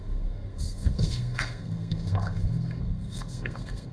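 A sheet of paper being picked up and handled: a few short rustles and crinkles, with one sharper crackle about a second in.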